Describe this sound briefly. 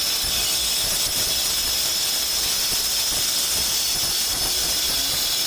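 Makita EK6100 12-inch power cutter, its 61 cc two-stroke engine held at high revs, with the cutting disc grinding steadily through a concrete pipe.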